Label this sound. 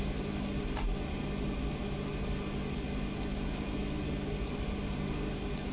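computer mouse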